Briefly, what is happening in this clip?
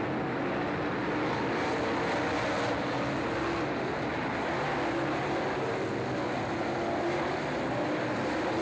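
Dirt late model race cars' V8 engines running together as the field laps a dirt oval, a steady loud engine drone.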